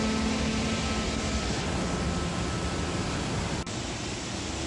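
Steady rushing of river water flowing over rocks and small rapids, an even hiss with a brief break about three and a half seconds in.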